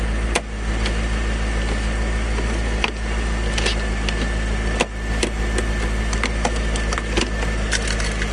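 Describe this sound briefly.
Car engine idling with a steady low hum, with a handful of sharp clicks from the automatic gear shifter being worked by hand.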